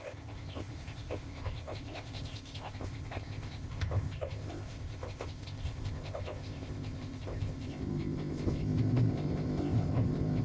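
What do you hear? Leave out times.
Puppies suckling at their mother, with many small wet smacking clicks.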